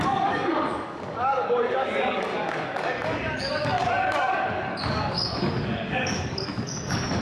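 Indoor basketball game on a hardwood gym floor: the ball bouncing as it is dribbled, players' voices calling out, and short high sneaker squeaks in the second half, all echoing in a large hall.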